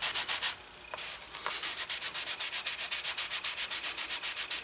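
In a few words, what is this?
cloth rubbing leather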